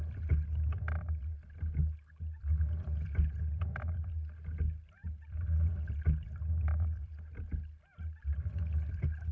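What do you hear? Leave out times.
Sliding-seat rowing wherry under way.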